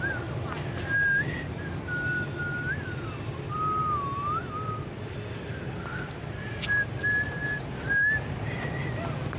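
A person whistling a slow, wandering tune of sliding single notes, over a steady low rumble.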